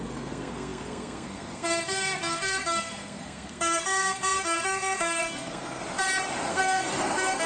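A tour bus's telolet horn playing three quick runs of stepped, tune-like notes, about one and a half seconds in, about three and a half seconds in and near the end. The bus's engine and road noise grow louder near the end as it comes close.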